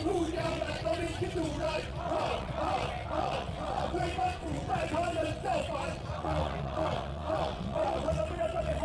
Ketagalan Boulevard, Taipei - Farmers' protests
Farmers' protests, Sony ECM-MS907, Sony Hi-MD MZ-RH1+ Zoom H4n